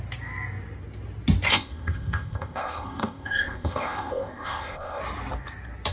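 A metal spoon stirring thick chickpea curry, scraping and knocking against the inside of a metal pressure cooker pan, with a sharp knock just before one and a half seconds in and another near the end. A low steady hum sits underneath.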